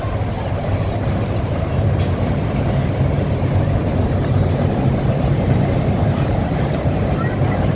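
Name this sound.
boat engine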